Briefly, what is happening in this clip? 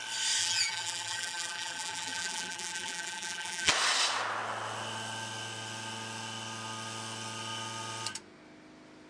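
Electric pump running steadily with a whine of several fixed pitches.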